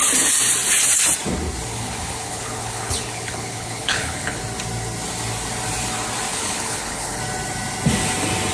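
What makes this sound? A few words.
air blow gun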